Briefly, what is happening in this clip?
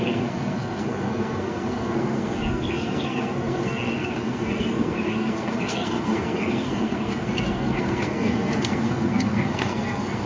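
Birds chirping in scattered short runs of quick, high notes, over a steady low hum.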